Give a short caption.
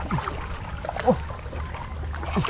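Shallow muddy water sloshing and splashing as a person wades and feels through it with his hands.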